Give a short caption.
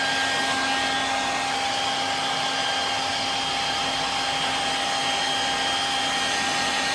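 Hand-held hair dryer running steadily on damp hair, a continuous blowing rush with a faint motor whine. It grows slightly quieter and louder again a few times as it is moved around the head.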